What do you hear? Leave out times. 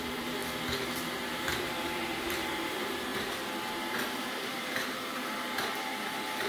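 Roomba robot vacuum running on a tile floor: a steady whirring hum from its motors and brushes, with scattered sharp clicks.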